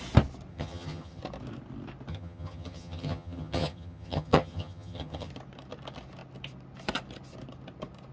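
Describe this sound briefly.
A cardboard action-figure box being handled as its tape seal is broken and the box opened: scattered clicks and taps.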